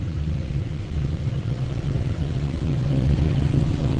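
A steady low rumble of background noise that grows a little louder about two and a half seconds in.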